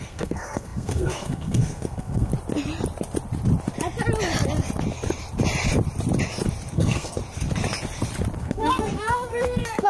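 Running footsteps, a quick uneven series of thuds on dry dirt and dead corn leaves, with the handheld phone's microphone jostled by the motion. A voice is heard near the end.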